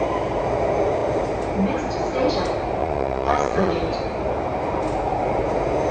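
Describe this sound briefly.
Singapore MRT Circle Line train running between stations, heard from inside the carriage: a steady rumble and rush of wheels and traction motors.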